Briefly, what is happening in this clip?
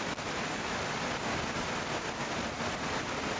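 Waterfall pouring onto the rocks at its base, heard up close: a loud, steady rush of water that never lets up.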